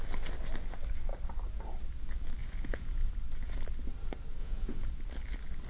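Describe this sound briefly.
Close-miked crinkling of gloves and small clicks of metal tweezers and an extraction tool picking at a filled pore in an artificial skin pad, over a steady low rumble.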